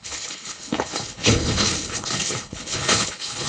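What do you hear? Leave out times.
Short straw hand broom sweeping a dusty dirt floor: repeated scratchy swishes in uneven strokes, with short pauses between runs of strokes.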